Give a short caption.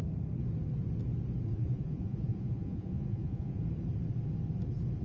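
Jet airliner cabin noise in flight: the engines and the rushing air make a loud, steady low rumble, with faint steady hums that come and go.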